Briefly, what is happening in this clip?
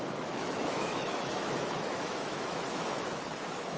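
Sea water rushing steadily along the hull of a sailing ship under way, an even wash of noise with no breaks.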